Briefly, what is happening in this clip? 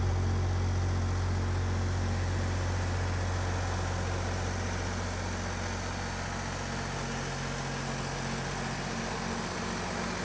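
The Perkins diesel engine of a Miller Big Blue 402 P welding generator running steadily with an even, deep hum.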